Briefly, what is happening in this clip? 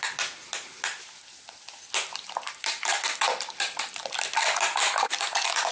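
A metal utensil beating egg into a sour cream mixture in a ceramic bowl.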